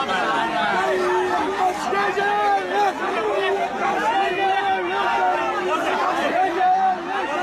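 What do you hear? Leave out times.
A crowd of many people talking and calling out over one another, a dense, unbroken babble of voices.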